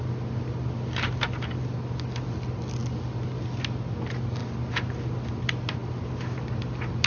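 Clear carrier film of a heat-transfer foil crackling in small, scattered crackles as it is slowly peeled back off a T-shirt, the loudest crackle a little before the end. A steady low hum runs underneath.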